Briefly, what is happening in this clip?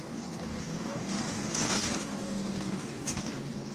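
Inside a moving MAN 18.240 single-deck bus with an Enviro 300 body: the diesel engine runs steadily under rattles and clicks from the body and windows.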